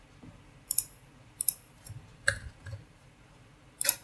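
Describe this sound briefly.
Computer mouse clicking: a dozen or so short, sharp clicks at irregular intervals, some in quick pairs, over a faint room hiss.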